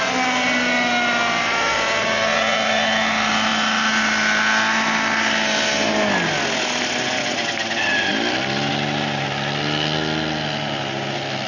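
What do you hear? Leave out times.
Small engine of a radio-controlled model helicopter running steadily throughout.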